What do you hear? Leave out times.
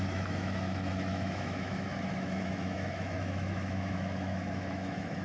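Kubota DC-70 Pro combine harvester's diesel engine running steadily with a low hum while it harvests.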